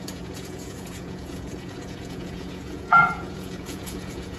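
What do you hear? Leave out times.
Wooden spoon stirring chicken and tomatoes in a nonstick pan, with faint scraping and sizzling and scattered light knocks over a steady low hum.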